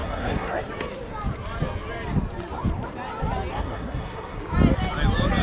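Indistinct voices of people talking, with a steady low rumble of wind on the microphone.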